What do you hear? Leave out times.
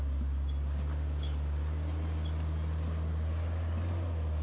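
Jeep Wrangler engine running at low revs while crawling off-road.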